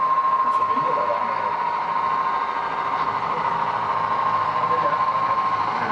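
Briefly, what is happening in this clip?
HO scale model passenger train, Santa Fe warbonnet F-unit diesels pulling streamlined cars, running past on the track: a steady whir of motors and wheels with a steady high whine.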